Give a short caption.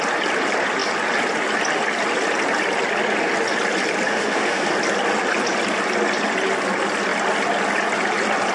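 Steady rushing of flowing water.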